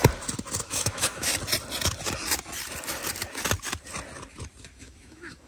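Footsteps crunching in packed snow, loud at first and then fading as they move away.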